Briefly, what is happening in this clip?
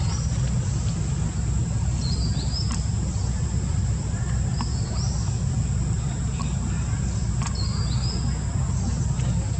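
Outdoor insect chorus: a steady high-pitched insect drone.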